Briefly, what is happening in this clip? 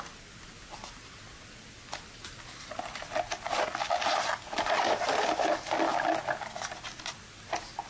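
A cardboard box of glue sticks being handled and opened by hand: taps, rubbing and crinkling of the box, a small blade cutting the seal.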